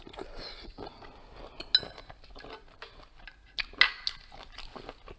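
Close-miked chewing of a mouthful of shell-on shrimp: a steady run of wet crunches as the shell is bitten through. Two sharper clicks stand out, halfway through and a louder one near the end.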